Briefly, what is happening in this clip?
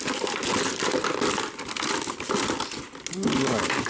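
Clear plastic toy packaging crinkling and rustling in steady, close handling as a boxed action figure is worked free of its box and ties. The noise starts abruptly.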